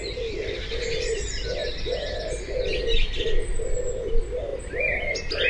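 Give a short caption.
Mixed songbird chorus.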